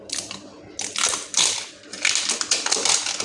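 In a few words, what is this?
plastic wrap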